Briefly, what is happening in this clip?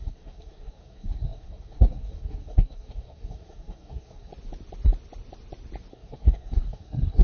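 Low hum with dull thumps and knocks: handling noise on a handheld recording device.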